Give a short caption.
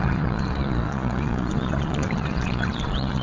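River water running over and around rocks in a shallow riffle, a steady gentle rush.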